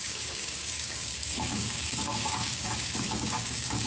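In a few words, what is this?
frying food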